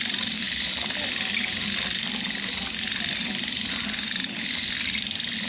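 A dense night chorus of frogs croaking, steady throughout, with low pulsing croaks under a higher continuous rapid trill.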